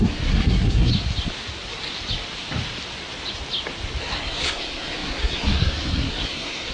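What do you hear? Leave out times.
Small birds chirping faintly and intermittently.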